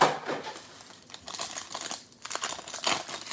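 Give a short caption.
A hockey card blaster box and its foil card pack being opened by hand: irregular crinkling and tearing of cardboard and wrapper, coming in louder spurts several times.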